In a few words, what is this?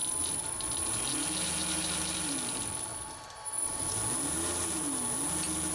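lathe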